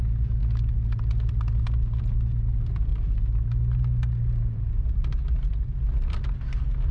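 A vehicle driving on a gravel road, heard inside the cabin: a steady low engine and road drone with many small clicks and rattles throughout.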